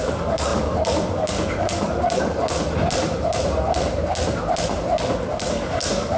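Jump rope slapping a concrete floor in a steady rhythm, about three sharp taps a second.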